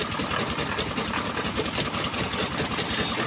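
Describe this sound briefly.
Engine-driven drum concrete mixer running steadily with a dense mechanical clatter.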